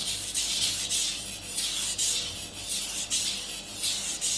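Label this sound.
knife sharpening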